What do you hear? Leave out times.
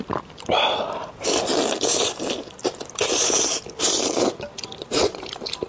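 Close-miked eating of braised yellow-head catfish in sauce: wet chewing, sucking and slurping, with many sharp lip-smack clicks.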